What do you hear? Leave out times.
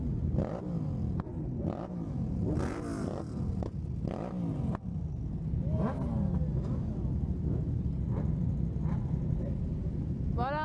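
A large group of motorcycles idling, with throttles blipped several times so engines rev up and drop back.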